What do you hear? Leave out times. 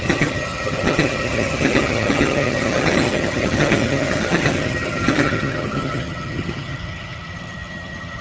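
Electric passenger train passing at speed over a low rumble.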